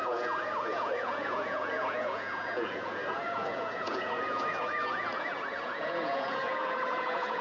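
Several emergency vehicle sirens sounding together: one yelps in quick up-and-down sweeps, about two a second, over slower wails whose pitch drifts down, and a faster pulsing siren comes in near the end. Fire and rescue units are responding to the crash call.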